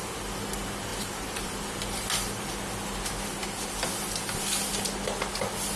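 Low steady hum of room tone with a few light, separate clicks and taps, as the steel jar of a mixer-grinder is handled and set on the machine; the grinder motor is not running.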